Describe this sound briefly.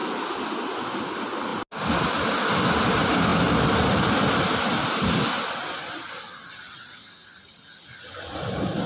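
Ocean surf breaking and washing up a sandy beach among rocks, a steady rush that swells and fades as each set of waves comes in and draws back.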